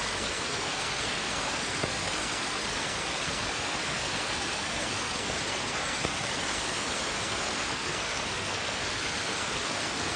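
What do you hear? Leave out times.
Steady, even hiss of a television sound channel carrying no programme audio after the broadcast's close-down, with no test tone. A few tiny clicks stand out.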